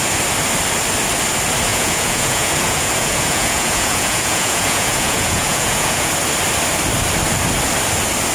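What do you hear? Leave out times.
Torrential tropical rain pouring down in a steady, even rush.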